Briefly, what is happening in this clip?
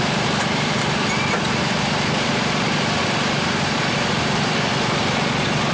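Loud, steady drone of a small gasoline engine running at a constant speed: the hydraulic power unit driving the rescue tool (Jaws of Life) that is cutting and spreading a crashed car's door.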